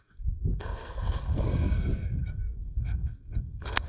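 A hooked redfish splashing and thrashing at the surface during the fight, with a few short sharp splashes near the end. A heavy low rumble runs underneath.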